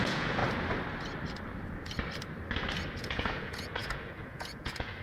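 Aerial fireworks shells bursting: a loud bang right at the start, followed by a fading crackle, then a run of sharp cracks and pops from about two seconds in.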